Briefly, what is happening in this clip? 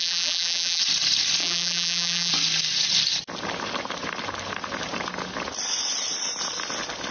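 Sliced shallots frying in hot oil in a wok.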